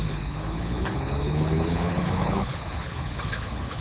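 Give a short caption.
Eggs and bean sprouts sizzling on a large shallow iron frying pan, with metal spatulas scraping and clicking against it now and then.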